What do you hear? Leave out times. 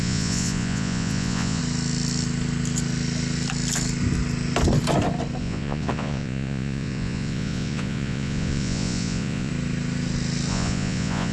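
Boat motor running with a steady low hum.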